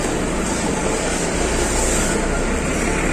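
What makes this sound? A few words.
bus engine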